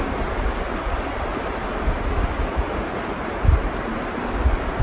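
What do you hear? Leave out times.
A mountain river rushing steadily.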